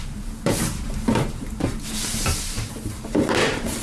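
Hands handling a cardboard album box set and its contents: a series of soft knocks and taps with light rustling, the sharpest two knocks close together near the end.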